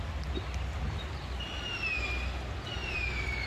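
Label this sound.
dog footsteps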